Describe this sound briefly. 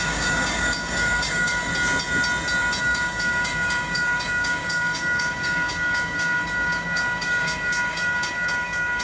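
Several Union Pacific diesel locomotives passing close by through a grade crossing.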